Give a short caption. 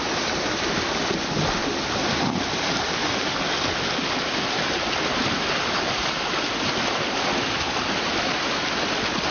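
Water spilling over a small weir into a concrete channel and churning in the pool below: a steady, loud rush. The stream is running high with meltwater.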